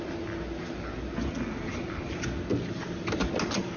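Door of a 1970 Ford Mustang Mach 1 being unlatched and swung open: a few sharp clicks and knocks in the last second.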